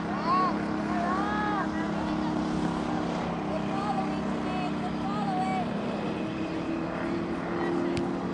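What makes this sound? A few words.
shouting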